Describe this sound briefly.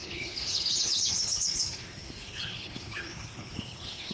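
Songbirds singing in an early-morning dawn chorus: many overlapping chirps and quick trills from several birds, faint against a steady outdoor background.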